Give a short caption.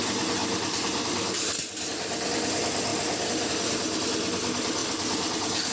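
Engine of a small portable concrete mixer running steadily while its drum turns, mixing concrete, with a few short clanks over it.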